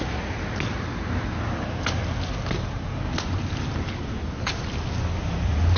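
Footsteps on a wet concrete sidewalk: sharp slaps about one and a half a second, with a few gaps, over a steady hiss. A low rumble grows louder near the end.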